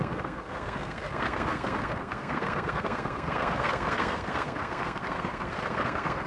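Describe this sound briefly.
Wind buffeting the microphone over the road noise of a moving car.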